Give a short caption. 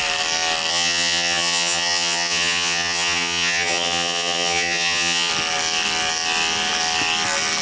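Corded electric dog clippers running steadily with a high buzzing hum as the blade shaves a Maltese's coat down short, the tone shifting slightly as the blade moves through the hair.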